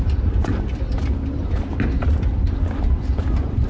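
Footsteps clicking on hard pavement at a walking pace, over a steady low rumble.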